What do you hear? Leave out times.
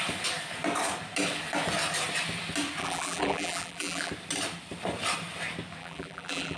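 Steel spatula scraping and clinking against an iron kadhai as tomato purée is stirred into fried masala paste, over a faint sizzle.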